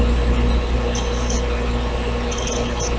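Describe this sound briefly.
Low room tone with a steady electrical hum, broken by a few faint, brief high squeaks.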